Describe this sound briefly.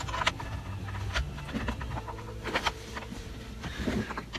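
A plastic dash trim bezel being handled and pressed into place around a double-DIN car stereo: scattered light clicks, taps and scraping.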